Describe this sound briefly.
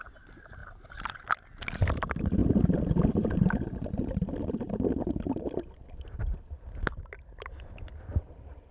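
Sea water sloshing and gurgling around a waterproof camera held at and just below the surface, with muffled underwater rumbling and scattered clicks.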